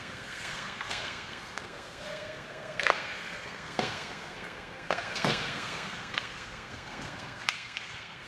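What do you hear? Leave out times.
Ice hockey play: skates scraping on the ice, with irregular sharp knocks of pucks and sticks striking and bodies hitting the boards.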